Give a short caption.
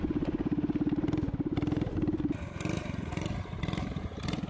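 Small gas engine of a motorized drift trike running hard, its pitch wavering up and down as the throttle is worked. Wind buffets the rider's camera microphone.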